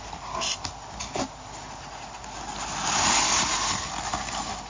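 Paper towels rustling and crinkling as they are pulled out of a cardboard shipping box: a few short crackles in the first second and a half, then a longer, louder rustle about three seconds in.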